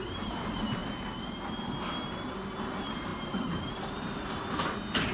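Electric garage door opener running and lowering a sectional door along its tracks: a steady motor-and-rolling hum with a faint wavering high whine, and a few knocks near the end. The door's springs, rollers and hinges have just been coated with white lithium grease that is still working in.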